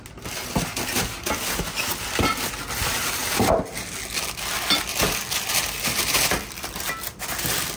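Coated stand-mixer beater attachments being handled and unpacked: an irregular run of clinks, knocks and rustling, with one louder knock about three and a half seconds in.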